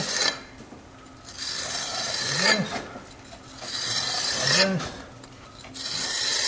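A hand texturing tool scraping down setting brownstone reproduction mortar in long strokes, about four of them roughly two seconds apart, raking in a tooled, chisel-cut finish. Each stroke has a short pitched sound that rises and falls.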